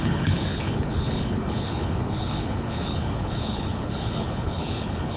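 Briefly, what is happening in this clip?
Pieces of a broken concrete test slab being handled.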